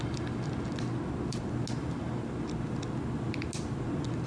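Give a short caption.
Lock pick and tension wrench working the pins of an Arrow-keyway pin-tumbler challenge lock during single-pin picking.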